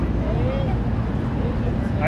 Walk down 5th Avenue, New York, USA - Walk
Walk south down 5th Avenue from near Central Park on a busy morning.
MixPre 3 with 2 x Beyer Lavaliers in a small rucksack on my back. The mics are in each ventilated side pocket with home made wind screens. This gives more stereo separation as the sound sources get closer. I have to be careful not to cause noise by walking too fast. I think the bells are St. Patricks Cathedral.